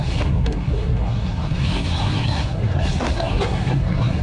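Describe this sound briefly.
Indistinct voices of several people talking, with no clear words, over a steady low rumble.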